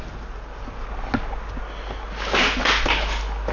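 Footsteps and scuffs of someone walking onto new wooden floorboards: a sharp tick about one and a half seconds in, then a few short scuffing sounds, over a steady low hum.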